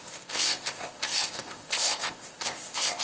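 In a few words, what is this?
ratchet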